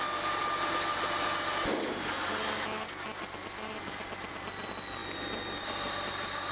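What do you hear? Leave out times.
Rally car's engine heard from inside the cabin, running hard and steady for long stretches.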